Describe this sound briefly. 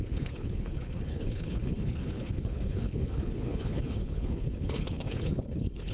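Wind buffeting a helmet-mounted camera's microphone during a fast mountain bike descent, a loud steady rumble, with the tyres on loose gravel and the bike clattering over bumps now and then.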